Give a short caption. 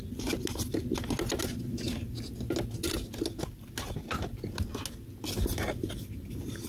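Plastic clicking and scraping as the defroster flap actuator motor is worked loose among the wiring harness and its connector is pried apart with a screwdriver.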